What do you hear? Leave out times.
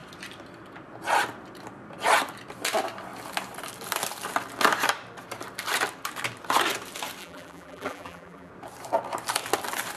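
Foil-wrapped Triple Threads card packs crinkling and crackling as they are handled, slid out of their cardboard box and torn open.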